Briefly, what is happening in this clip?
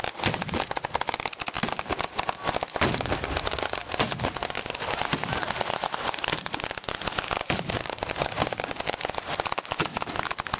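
A batteria alla bolognese, a ground-level barrage of firecrackers, going off in dense, rapid, unbroken succession.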